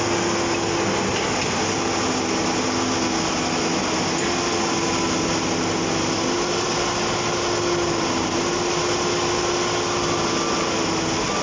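JCB tracked excavator's diesel engine running steadily, a continuous mechanical hum with a steady tone that shifts slightly in pitch now and then.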